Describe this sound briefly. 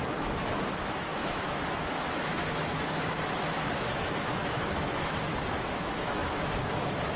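Lake Superior waves washing steadily against a rocky shoreline, a continuous surf that swells and eases gently, with wind blowing over it.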